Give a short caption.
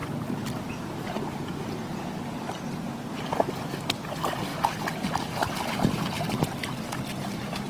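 Dogs wading and swimming in a shallow creek: quiet, irregular splashing and sloshing of water.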